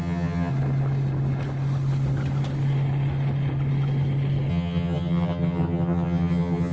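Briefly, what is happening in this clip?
Motorboat engine running steadily at cruising speed: a loud, even low drone with no change in pitch, over rushing noise.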